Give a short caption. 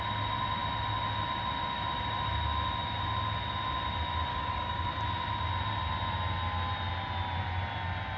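Boeing 747-300 jet engines running at low power, giving a steady high whine over a low rumble.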